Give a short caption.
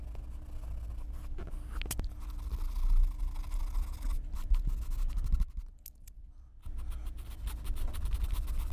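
Graphite pencil scratching on drawing paper in rapid short strokes, with brief pauses, and a faint steady hum underneath.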